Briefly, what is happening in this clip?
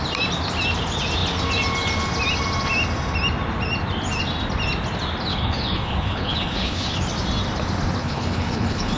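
A lone gosling peeping.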